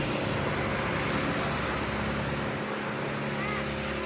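Fire engine's motor running steadily to drive the hose pumps, under a continuous rushing noise of water spray and the burning tanker.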